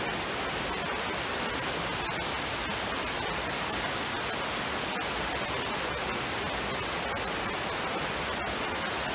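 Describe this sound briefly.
Waterfall spilling down a rock face beside a river: a steady, even rush of water.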